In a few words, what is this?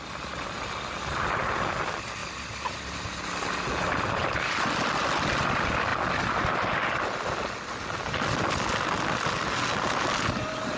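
wind noise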